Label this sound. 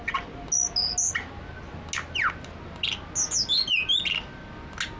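songbird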